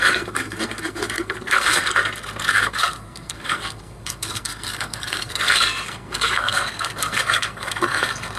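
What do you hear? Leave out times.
Folding stainless steel stove and a small gas burner being handled and fitted together: light metal clinks, rattles and scrapes.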